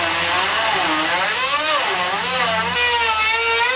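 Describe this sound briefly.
Cordless high-speed rotary cut-off tool cutting through an aircraft's control cables.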